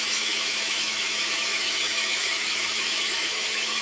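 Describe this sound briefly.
Countertop blender running steadily on its purée setting, grinding soaked beans and pepper with water into a smooth moi moi batter.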